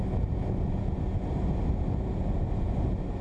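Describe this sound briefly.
A Suzuki Bandit 600's air/oil-cooled inline-four running at a steady cruise, its note shifting only slightly a few times. Wind rushes over the microphone throughout.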